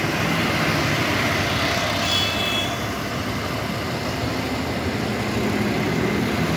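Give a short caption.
Road traffic heard from a moving motorbike: a steady rush of engines and road noise, with vehicle horns honking now and then.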